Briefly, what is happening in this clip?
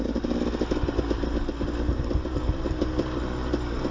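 Dirt bike engine running at low trail speed, its pitch rising and falling as the throttle opens and closes, with scattered knocks and clatter over the rough trail.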